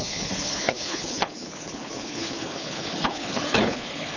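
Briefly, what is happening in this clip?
1993 Jeep Cherokee engine idling cold.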